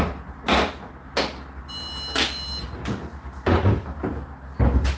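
Indesit IDC8T3 condenser tumble dryer running, with a steady low motor hum under irregular knocks as the load tumbles in the drum. A short high thin tone sounds about one and a half seconds in, and the hum grows stronger near the end.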